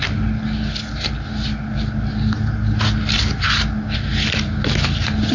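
Soft, scattered rustling and light taps of a tarot deck being handled and shuffled, getting busier about halfway through, over a steady low hum.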